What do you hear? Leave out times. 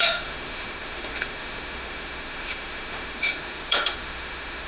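Metal tongs clicking against a wire crisper tray as chicken pieces are lifted off it.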